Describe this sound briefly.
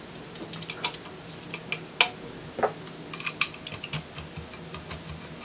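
Scattered small clicks and taps of a screwdriver, screw and 3D-printed plastic parts being handled while a DC motor is screwed onto a plastic frame.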